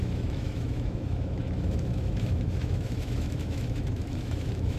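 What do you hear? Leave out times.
Vehicle driving steadily at motorway speed on a wet road: a constant low rumble of engine and tyres under an even hiss of rain and spray.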